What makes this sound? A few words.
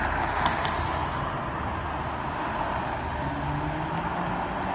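siren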